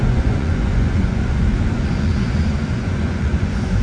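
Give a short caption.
Low, steady road and tyre noise inside a Tesla electric car's cabin, easing slightly as the car slows to a stop at a red light.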